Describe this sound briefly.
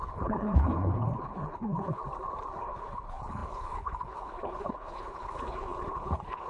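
Underwater sound picked up by a GoPro's microphone under water: a steady muffled rushing, with now and then a low gurgle or thud from scuba divers' exhaled bubbles.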